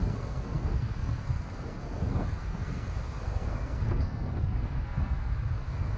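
Wind rumbling on the microphone of a camera on a moving car, over the car's road noise; a steady deep rumble without a break.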